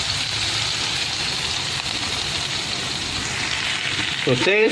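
Ground pork with onion and garlic sizzling steadily as it sautés in a hot wok; a voice starts near the end.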